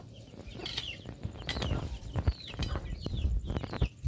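Chicks peeping in short, repeated falling chirps, over a run of dull thuds and scrapes from about a second in as a hand tool chops weeds out of the soil, with the loudest strikes near the middle and near the end.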